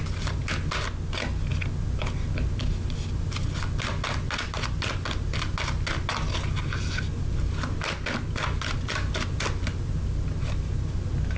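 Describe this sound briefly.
A deck of tarot cards being shuffled by hand and cards laid down on a cloth-covered table.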